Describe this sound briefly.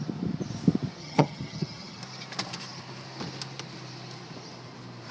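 Plastic clicks and knocks from a Porsche Cayenne's cargo-area trim being handled. A few single taps come first.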